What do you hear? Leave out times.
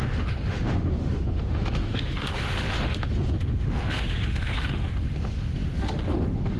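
Wind buffeting the microphone over open water, with speckled trout splashing and thrashing at the surface on a rope stringer beside the kayak. A few sharp clicks come through the splashing.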